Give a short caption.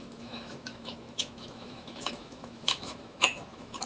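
A man chewing fried fish and rice eaten by hand: irregular short smacks and soft crunches of chewing. A faint steady hum lies underneath.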